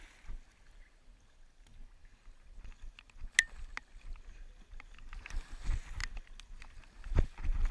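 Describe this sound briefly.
Choppy water sloshing and splashing against a sea kayak's hull as it is paddled through small waves.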